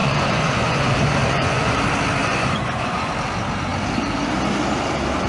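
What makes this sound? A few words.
bus engine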